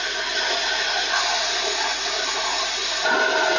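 Abrasive blast gun in a sandblasting cabinet, hissing steadily as the blast strips rust from small steel vise parts. About three seconds in it suddenly gets louder, with a steady ringing tone added, as the blast moves onto a flat steel bar.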